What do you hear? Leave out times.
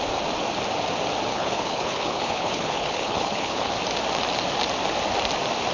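Steady rain falling, an even hiss with scattered faint drop ticks.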